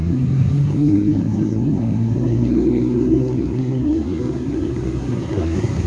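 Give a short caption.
Busy road traffic with tuk-tuks, motorcycles and cars.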